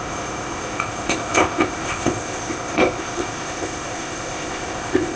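Light metallic clicks and knocks of an engine piston being handled and fitted into the cylinder bore of a diesel engine block: a quick cluster of taps between one and two seconds in, then a sharper knock about three seconds in.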